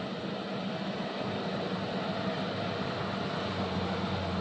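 Hino Dutro 130 HD light truck's diesel engine pulling steadily through deep mud ruts, growing louder and deeper near the end as the truck comes closer.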